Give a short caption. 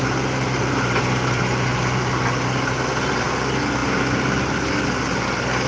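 Hydraulic excavator's diesel engine running steadily while the machine digs: a constant low hum that does not rise or fall.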